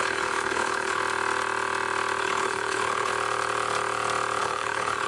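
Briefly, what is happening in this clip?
Mamod MEC1 toy steam engine running steadily under live steam, driving a toy workshop's line shafts and pulleys by drive belts: a loud, even mechanical running hum.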